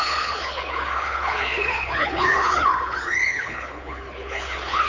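A crowd of young children shouting and cheering, many high voices overlapping and rising and falling in pitch.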